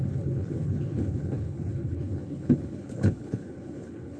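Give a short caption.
A car being driven, its engine and road rumble running strongly and unevenly.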